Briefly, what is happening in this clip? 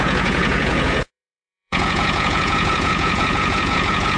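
Ford diesel truck engine idling steadily, run with no coolant in it.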